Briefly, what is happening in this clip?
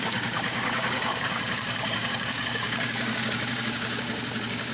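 2002 Nissan 5 hp four-stroke outboard running steadily in a water test tank.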